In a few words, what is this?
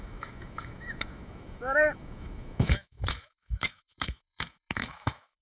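paintball marker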